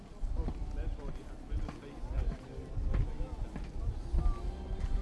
Åen, Århus
Close to Åen and a clothing store.
Aarhus, Denmark